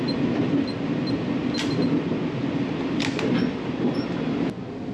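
Steady running rumble of the Sunrise Izumo/Seto sleeper train heard from inside the carriage, with a few sharp clicks as a compartment door's lock lever and latch are worked. After a last click near the end the rumble is a little quieter.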